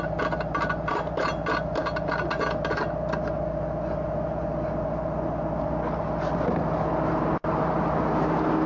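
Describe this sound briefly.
A temporary spare wheel being set into a car's spare-tyre well and its centre hold-down nut screwed down by hand.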